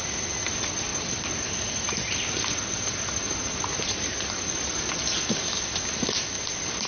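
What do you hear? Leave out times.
Steady, loud, high-pitched insect chorus buzzing without a break, with faint scattered rustles of footsteps in dry leaf litter.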